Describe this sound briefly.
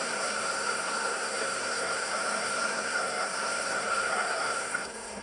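CNC turning centre running as its tool cuts a spinning metal workpiece: a steady machine hum with a whine on top that drops out and comes back several times.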